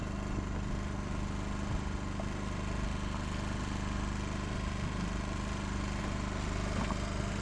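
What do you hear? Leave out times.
An engine on a small fishing boat running steadily at a constant low hum.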